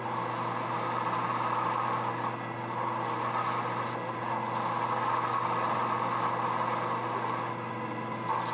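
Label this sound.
lathe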